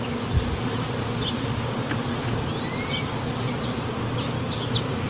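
Steady buzzing of a large colony of honey bees flying around their exposed hive, the colony stirred up by a cut-out removal.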